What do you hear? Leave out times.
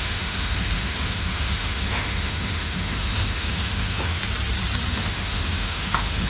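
Skewered chicken tikka pieces shallow-frying in oil in a frying pan.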